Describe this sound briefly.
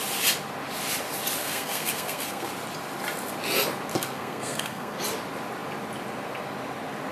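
Eating by hand.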